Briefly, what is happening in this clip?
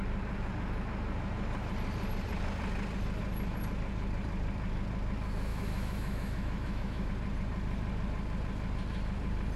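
Bus engine heard from inside the cabin, running with a steady low hum.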